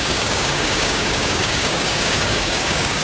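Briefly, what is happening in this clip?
Steady rain falling: an even hiss with occasional sharper drop ticks.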